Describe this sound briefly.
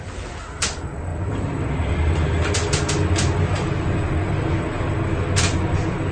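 Schindler 3300 machine-room-less traction lift car travelling down the shaft.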